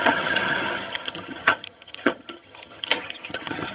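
Open safari vehicle's engine running, then shut off about a second in. A few sharp knocks and clanks follow.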